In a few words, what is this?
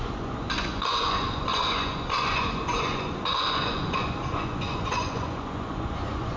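blender jar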